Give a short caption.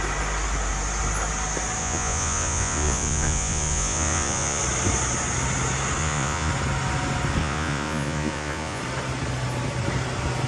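Wind blowing on the microphone as a steady low rumble, with ocean surf washing in the background.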